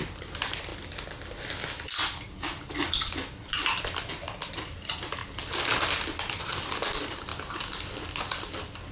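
Irregular crinkling of a foil-lined Doritos chip bag being handled, with the crunch of tortilla chips being bitten and chewed.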